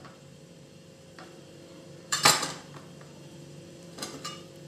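Knife cutting a steamed egg slab into fingers on a plate, the blade knocking and scraping against the plate: a couple of faint taps, one loud clatter about two and a half seconds in, then two lighter clinks near the end.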